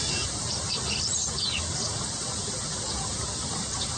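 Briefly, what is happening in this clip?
Meadowlark singing.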